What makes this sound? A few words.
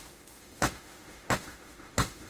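chopping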